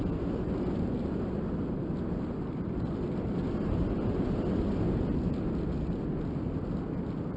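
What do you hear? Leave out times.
Airflow rushing past a radio-controlled model airplane in flight, a steady rushing noise with wind on the microphone.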